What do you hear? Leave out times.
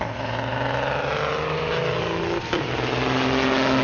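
Two diesel semi-truck tractors accelerating flat out from a drag-race launch, engine pitch climbing and stepping back down several times as they pull through the gears.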